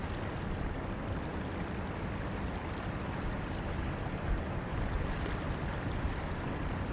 Langel, Köln, Deutschland - Plätschern am Rhein / Lapping River Rhine
Plätscherndes Rheinwasser beim Überlaufen der Buhne, im Hintergrund ein vorbeifahrendes Schiff und das Dauerrauschen der Raffinerien um Wesseling.
Rippling water of the Rhine overflowing a groyne, in the background a passing ship and the noise of the refineries of Wesseling.